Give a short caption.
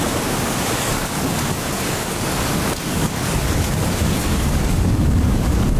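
Heavy rain pouring down steadily.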